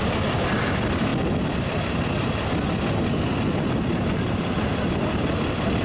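Diesel engine of an NYPD barrier truck idling with a steady low rumble.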